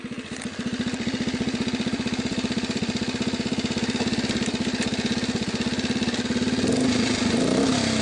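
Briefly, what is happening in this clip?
1962 Honda C105T Trail 55's small single-cylinder four-stroke engine, running on a freshly rebuilt carburettor. The bike approaches and passes.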